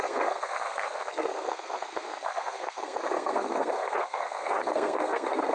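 Strong thunderstorm wind rushing through trees, a loud, dense hiss with a rapid crackle throughout.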